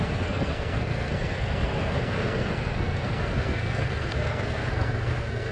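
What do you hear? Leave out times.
Kawasaki Versys 650's parallel-twin engine running under load on a rocky dirt trail.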